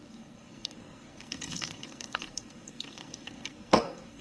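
Raw boneless chicken pieces being put into a stainless steel pan of cut breadfruit: soft wet slaps and light clicks, with one louder thump about three and a half seconds in.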